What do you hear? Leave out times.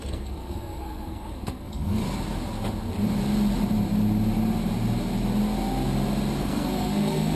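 Rambler race car's engine running hard on track, heard from inside the cabin.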